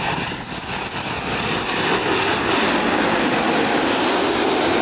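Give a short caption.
Boeing 737 jet airliner on final approach passing low overhead.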